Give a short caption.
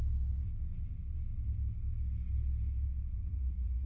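Low, steady rumble of a classic car driving at cruising speed, engine and wind noise heard from its hood.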